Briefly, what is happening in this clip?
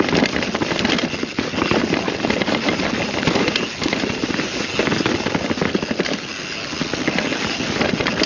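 Mountain bike descending a dirt trail: rushing wind on the camera and tyre rumble, with the bike clattering over bumps in frequent short knocks and the loudness surging and dropping as the terrain changes.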